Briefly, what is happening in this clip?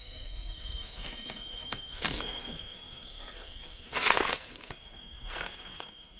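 Steady high-pitched drone of forest insects, with scattered rustling and twig snaps from movement among dry branches and leaves.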